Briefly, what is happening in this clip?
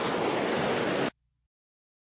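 Fast, turbulent floodwater of a swollen, mud-laden river rushing: a steady, dense noise of churning water.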